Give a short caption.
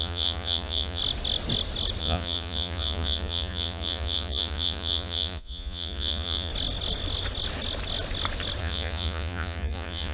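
Night chorus of crickets and other insects: a rapid, steady pulsing trill with a continuous higher tone above it, over a low hum.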